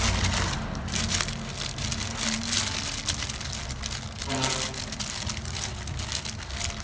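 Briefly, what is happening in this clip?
Thin plastic food gloves crinkling, with wet squishing, as hands rub a pounded shallot, pepper and chili paste onto split lizardfish in a stone mortar. The crackle comes in irregular short bursts over a steady low hum.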